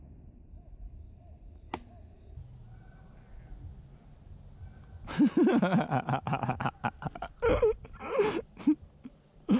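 Hunting hounds barking: a quick run of barks about five and a half seconds in, then four or five separate, drawn-out bays. A steady, high insect buzz starts about two and a half seconds in and runs behind them.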